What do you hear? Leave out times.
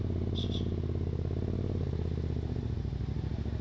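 Suzuki V-Strom motorcycle engine running in town traffic.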